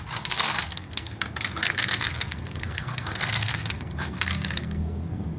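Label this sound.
cat kibble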